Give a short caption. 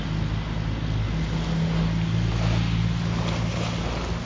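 A steady low engine drone, with wind and surf noise washing over it.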